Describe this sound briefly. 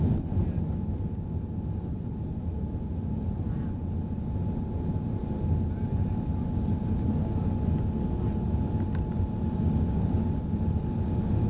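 Airbus A380's Engine Alliance GP7200 turbofans at takeoff thrust, heard from inside the cabin through the takeoff roll and into the climb: a steady deep rumble with a steady high fan tone running through it.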